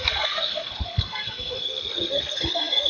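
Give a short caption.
Lake water sloshing and splashing, with indistinct voices and a steady high-pitched buzz behind.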